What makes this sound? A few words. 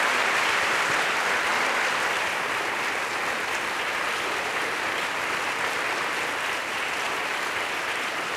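audience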